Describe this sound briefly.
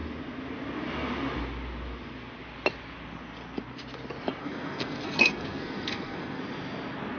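Old rear brake pads handled and set down on paving stones: a few short clicks and clinks of their metal backing plates.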